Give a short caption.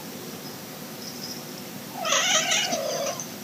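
Domestic tabby cat calling.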